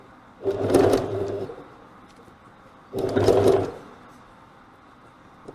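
Pfaff Select 4.2 electric sewing machine stitching through thick wool in two short runs of about a second each, stopping between them while the fabric is turned around a curve.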